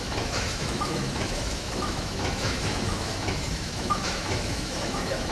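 Large stationary engine and its direct-coupled generator running steadily, a continuous mechanical noise with light, irregular clicks.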